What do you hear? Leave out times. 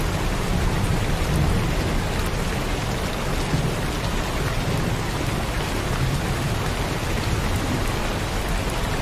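Heavy rain falling steadily, with low rolling thunder rumbling underneath and swelling a few times.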